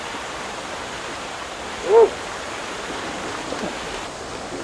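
Steady outdoor background noise, with one short, loud pitched call that rises and falls about two seconds in, and a few faint clicks later on.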